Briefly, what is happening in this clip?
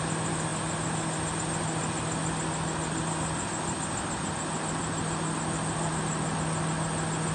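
Large engine running steadily at a constant speed, a continuous hum with no revving.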